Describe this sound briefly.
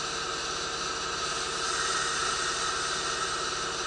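Kintetsu Kashihara Line train running with a steady hiss of running noise.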